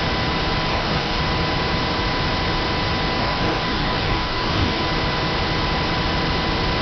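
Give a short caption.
Steady electrical hiss with a faint, constant high-pitched whine underneath, unchanging throughout; no distinct events.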